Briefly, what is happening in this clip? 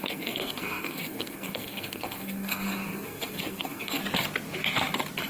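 Cardboard packaging of a small toy being opened and handled by hand: irregular light taps, clicks and short crinkling scrapes.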